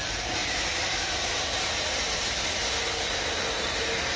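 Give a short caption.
Conveyor-belt rice-crust fryer running: a steady, even mechanical noise from the machine.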